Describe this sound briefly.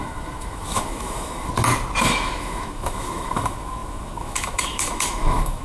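Handling noise: scattered light clicks and taps.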